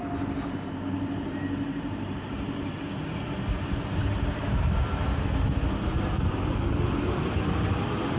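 Stadler ABe 4/12 low-floor electric multiple unit running under the overhead line: a steady hum and low rumble that grows louder in the middle. Near the end a whine rises in pitch as the traction motors pick up speed.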